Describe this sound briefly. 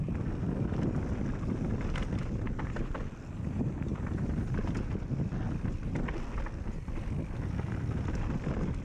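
Wind buffeting an action camera's microphone as a mountain bike rides fast down a dirt trail, with the tyres rolling on the ground and the bike's frequent rattles and knocks over bumps.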